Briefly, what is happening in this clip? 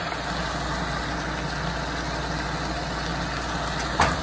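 Okra frying in oil in an enamelled pot, a steady sizzle with scattered sharp clicks of a wooden spoon knocking against the pot.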